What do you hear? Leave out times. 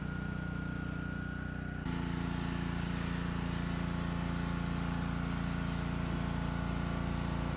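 Small Honda engine on a gas pressure washer running steadily.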